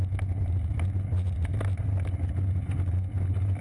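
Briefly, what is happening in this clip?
Loud, steady low rumble of wind and ride vibration picked up by a seat-post-mounted GoPro Hero 2 on a moving bicycle, with scattered knocks from bumps in the path.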